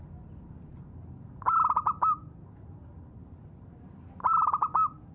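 Zebra dove (perkutut) cooing: two short phrases, each a quick run of four or five clipped notes, about three seconds apart.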